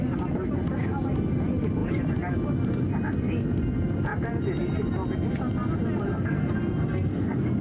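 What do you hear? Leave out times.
Cabin noise of a jet airliner taxiing after landing: a loud, steady hum of the jet engines at taxi power, heard from a window seat beside the engine. Passengers' voices murmur underneath.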